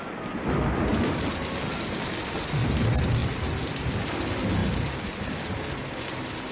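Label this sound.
water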